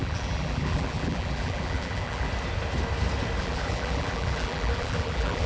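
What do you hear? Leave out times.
Freight train cars rolling past on the rails: a steady rumble with the clickety-clack of wheels over rail joints and a few sharp knocks.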